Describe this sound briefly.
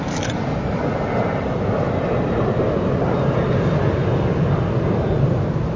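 Jet airliner flying high overhead.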